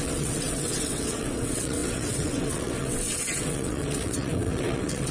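Crisp fried besan garlic sev (lasun shev) being broken and crumbled by hand, giving faint dry crackles with a few louder snaps, the clearest about three seconds in. The crunch is the sign that the sev has fried crisp.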